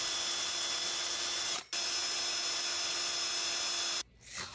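Power drill running steadily as its bit bores a hole through a tape-covered plastic mounting plate. It drops out for an instant about two seconds in, then cuts off near the end, leaving a few light clicks and scrapes.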